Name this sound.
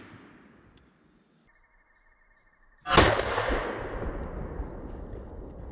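shotgun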